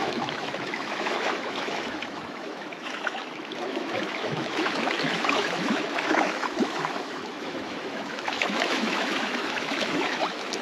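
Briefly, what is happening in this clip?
Small sea waves lapping and sloshing against a rocky, weed-covered shoreline.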